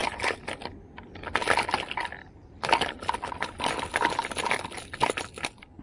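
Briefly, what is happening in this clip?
Rustling and clattering as a plastic tackle box of hard fishing lures is handled.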